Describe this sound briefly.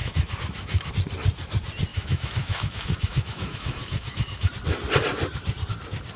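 A hand rubbing and scratching a wolf's thick fur close to the microphone: a long run of quick, short rustling strokes.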